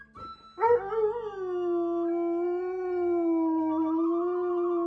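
A dog howling: one long howl that starts about a second in, wavers at first and then holds a steady pitch.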